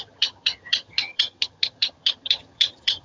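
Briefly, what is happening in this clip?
Eurasian red squirrel's repeated chuk alarm call.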